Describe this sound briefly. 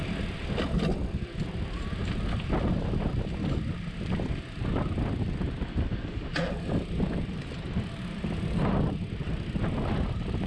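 Wind rumbling on the microphone and the rolling noise of a bicycle ride on a concrete sidewalk, with irregular knocks and rattles scattered throughout.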